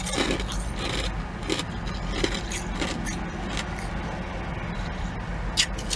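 Ice cubes crunched between the teeth close to the microphone: irregular crisp crunches, a few each second, over a low steady hum.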